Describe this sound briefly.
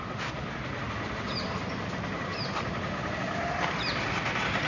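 Outdoor street ambience: birds chirping and calling repeatedly over a continuous background of traffic noise.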